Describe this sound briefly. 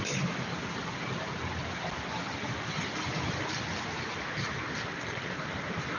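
Steady roadside traffic noise from a busy multi-lane city road, with cars and motorbikes passing.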